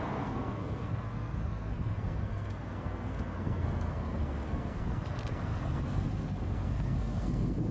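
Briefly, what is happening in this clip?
ABT-tuned Audi RS4-R Avant's twin-turbo V6 exhaust giving a steady low rumble as the car drives slowly past and pulls away.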